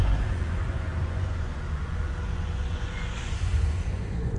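Truck engine idling: a steady low rumble.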